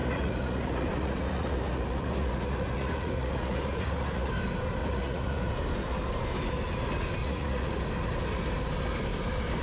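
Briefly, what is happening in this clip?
Freight train locomotive horn sounding as the train reaches the crossing.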